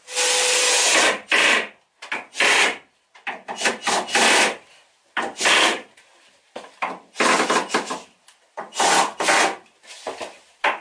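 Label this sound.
cordless drill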